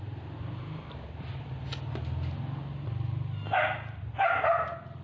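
A dog barking four times in quick succession in the second half, over a steady low engine-like hum.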